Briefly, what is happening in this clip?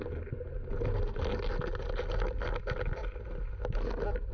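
Underwater sound through a submerged camera housing: a steady muffled hum with a droning tone and a low rumble, dotted with sharp clicks and knocks.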